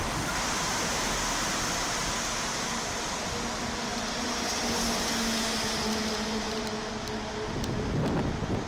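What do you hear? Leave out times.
Road traffic on the bridge's roadway alongside: a continuous rush of cars and trucks that swells each time a vehicle passes, with the low engine hum of heavy vehicles a couple of times.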